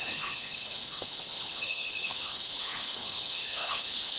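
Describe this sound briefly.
Amazon rainforest insect chorus: a steady high-pitched buzzing hiss, with short chirps repeating at an even pace and scattered short harsh bird calls.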